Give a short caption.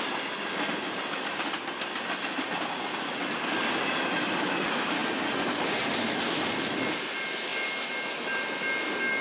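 Norfolk Southern freight train passing close by.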